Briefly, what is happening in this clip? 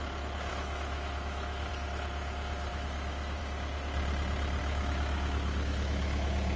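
Diesel engine of a 2006 Bobcat 331G mini excavator idling steadily.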